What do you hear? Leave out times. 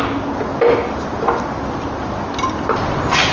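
Aluminium timing-chain cover of a Toyota 1KR engine being worked onto the block, its oil pump fitted onto the crankshaft nose: a run of irregular light metallic clicks and knocks.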